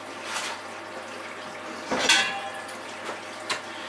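Stainless steel stovetop pot being handled: one loud metallic clank about halfway through, with a couple of fainter knocks around it.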